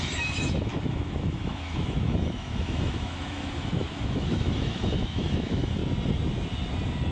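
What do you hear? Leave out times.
JCB 215 LC crawler excavator travelling on its tracks: its diesel engine runs with a steady low drone, overlaid by the clatter and squeal of the steel tracks.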